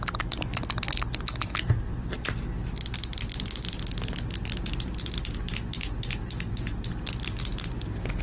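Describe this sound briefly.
Close-miked ASMR handling sounds of fingers working a liquid lipstick tube and other makeup.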